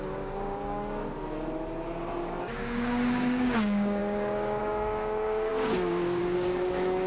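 Lamborghini Gallardo's V10 engine pulling hard at full throttle, its pitch climbing steadily. Two quick upshifts, about three and a half and five and a half seconds in, each drop the pitch sharply before it climbs again.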